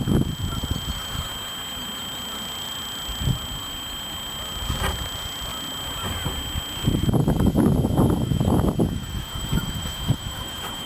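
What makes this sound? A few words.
wind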